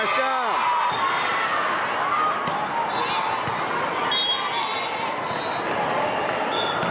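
Din of a busy multi-court volleyball hall: many voices at once, with sneakers squeaking on the court floor and balls being hit.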